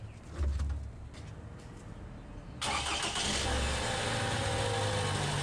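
A low thump just under a second in, then the Toyota's engine starts suddenly about three seconds in on freshly replaced battery terminals, flares briefly and settles into a steady idle.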